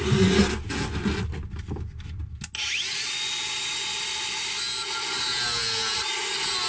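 Knocks as a Makita angle grinder with a cutoff wheel is set against a heavily corroded seacock. About two and a half seconds in, the grinder spins up with a rising whine and runs steadily, cutting with a high hiss.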